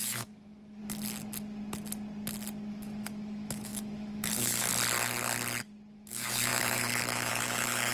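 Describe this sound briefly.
A twin carbon arc torch's arc crackles and buzzes over a steady electrical hum from its power source.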